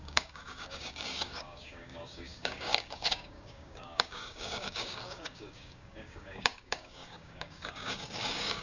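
Kitchen knife slicing a red bell pepper into strips on a plate: irregular sawing and scraping strokes through the flesh, with a few sharp clicks as the blade strikes the plate.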